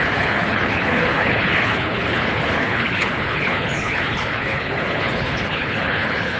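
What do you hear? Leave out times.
Freight train of covered hopper wagons rolling past, a steady rumble of wheels on rail.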